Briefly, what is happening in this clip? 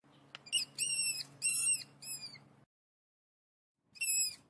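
Mouse squeaking.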